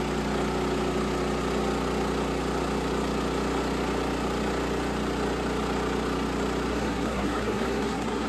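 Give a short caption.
Engine of a small portable sawmill running steadily at a constant speed.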